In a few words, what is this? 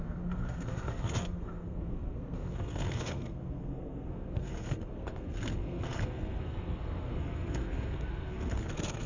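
snow shovel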